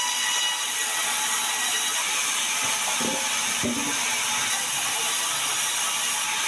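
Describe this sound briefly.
Sawmill band saw running and cutting sengon (albizia) logs into boards: a loud, steady, high-pitched hiss of the blade through the wood.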